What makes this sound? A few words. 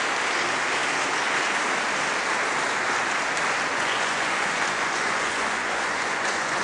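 audience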